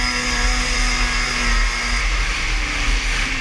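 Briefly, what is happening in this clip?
Racing snowmobile's two-stroke engine revving through laps of an oval.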